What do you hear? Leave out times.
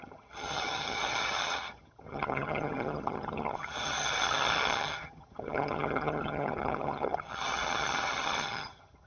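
Diver breathing through a scuba regulator underwater.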